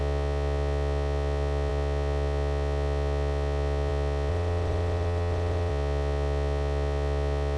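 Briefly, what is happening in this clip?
A steady electrical hum made of several fixed tones, unchanging, with no other sound.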